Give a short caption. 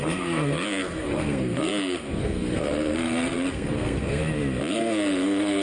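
2011 Kawasaki KX250F's single-cylinder four-stroke engine under hard riding, revving up and down again and again as the throttle is worked, heard from the rider's helmet camera.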